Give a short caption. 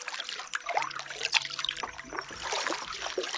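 Double-bladed kayak paddle strokes: the blades dipping into the water on alternate sides, with splashing and water trickling and dripping off the blades.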